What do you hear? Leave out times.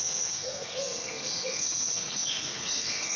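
Morning birdsong.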